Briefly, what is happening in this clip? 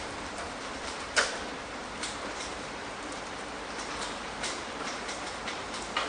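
Steady rain falling.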